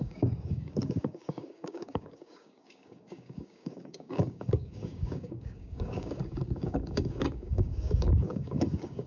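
Irregular knocks, clicks and scraping as a plastic polypipe connector is twisted by hand onto the threaded tail of a new float valve on a water tank, with low rumbling handling noise.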